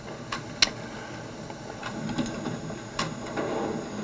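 A few faint, sharp computer mouse clicks over low room noise, the loudest just under a second in.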